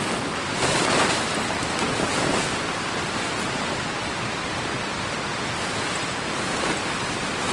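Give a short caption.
Large black nylon tent fabric rustling and crackling as it is pulled out and spread on the ground.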